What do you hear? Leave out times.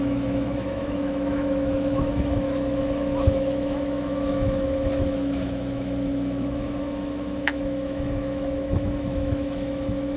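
Tractor working a Pellenc TRV60 vine pruning machine: a steady engine and hydraulic hum with a constant pitch.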